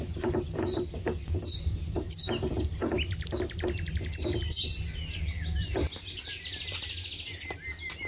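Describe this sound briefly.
Small birds chirping.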